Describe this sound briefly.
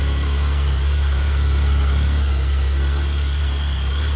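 Triumph Sprint GT 1050's three-cylinder engine idling steadily, a low even hum with no change in revs.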